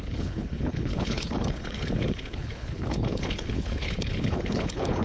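Wind rushing over a mountain biker's action-camera microphone during a trail descent, over tyre noise on dirt and frequent irregular clatter and knocks from the bike over bumps.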